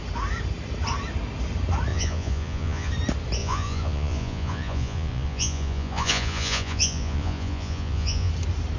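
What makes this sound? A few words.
magpie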